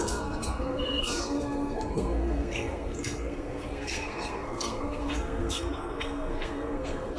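Close-miked eating sounds: crisp, irregular crackles and crunches as crunchy fried shreds are worked by hand into rice and chewed.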